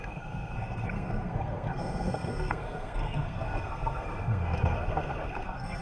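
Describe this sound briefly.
Scuba divers breathing underwater through regulators.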